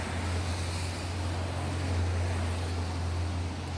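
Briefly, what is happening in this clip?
Road traffic on a wet street.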